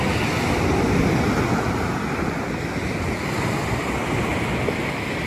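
Ocean surf breaking and washing steadily onto a sand beach, with wind rumbling on the microphone.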